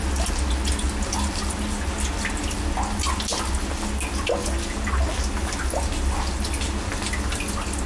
recorder held in a massive metal pitcher used for collecting rain water. it resonates beautifully when rain drops hit the surface of the water. (roland r-07)
22 September 2018, 14:45